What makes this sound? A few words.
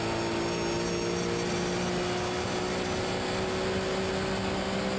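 race car engine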